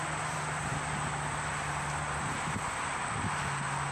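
Steady road-traffic noise, with a low, even engine hum running underneath.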